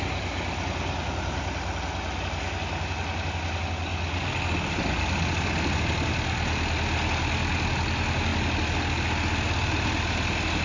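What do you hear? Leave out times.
Two diesel tractor engines, a Fiat (New Holland) 480 and a Ghazi 65, running hard under load while chained back to back in a tug-of-war pull.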